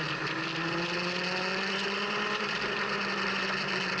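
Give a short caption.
Motorcycle engine running at speed.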